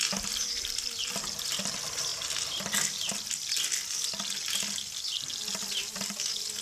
Brodce, Kněžice, Česko - Na zahradě
Kraj Vysočina, Jihovýchod, Česká republika